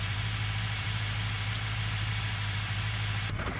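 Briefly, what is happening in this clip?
Car engine idling steadily while hot transmission fluid pours from under the car and splashes into a drain pan.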